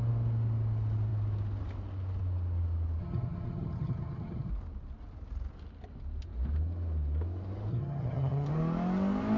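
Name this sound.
car engine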